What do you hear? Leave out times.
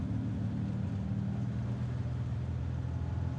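A 1970s Fiat 500's air-cooled two-cylinder engine running steadily while the car is driven, heard from inside the cabin.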